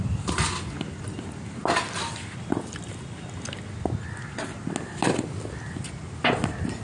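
Several sharp, isolated knocks from cricket net practice: hard leather cricket balls pitching on the turf and meeting the bat, the loudest a little past four and a half seconds in.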